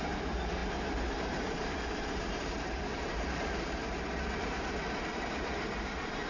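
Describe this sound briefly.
Freight train cars rolling past close by: a loud, steady rumble of steel wheels on the rails that holds even throughout.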